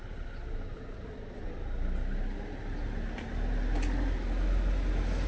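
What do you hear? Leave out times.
A motor vehicle in the street approaching.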